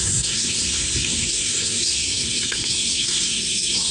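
Steady high-pitched insect chorus of fine, fast pulsing, over a low rumble, with a few faint clicks.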